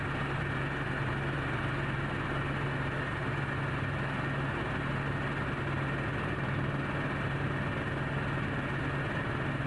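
Helicopter turbine and rotor running steadily, heard from inside the cabin as a loud, even din over a constant low hum.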